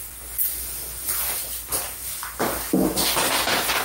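Light handling sounds from small plastic alcohol-ink bottles on a table: a single click about half a second in, then a few soft knocks and taps in the last second and a half as bottles are picked up and set down.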